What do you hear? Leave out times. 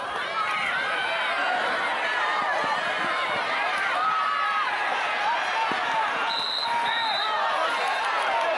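Football crowd in the stands shouting and cheering through a play, many voices at once.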